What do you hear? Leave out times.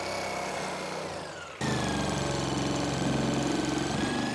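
Electric jigsaw cutting through plywood, its motor whining over the blade's rapid chatter.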